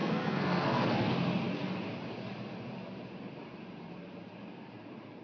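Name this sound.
cicada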